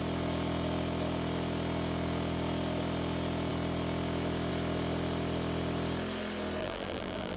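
Firman W01682 inverter generator running steadily at high engine speed under a load of about 1,700 watts; about six seconds in, its engine note glides down over a second or so and settles lower, as the inverter slows the engine to match a reduced load.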